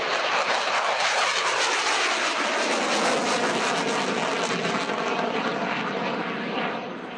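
Saab JAS 39 Gripen's single Volvo RM12 turbofan running in afterburner during a hard banking pass: a loud, continuous jet roar with crackling, easing slightly near the end.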